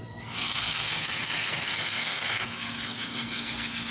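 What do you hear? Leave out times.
Electric motor and gears of a Vaterra Slickrock RC rock crawler whining in repeated bursts of throttle as it drives over tile.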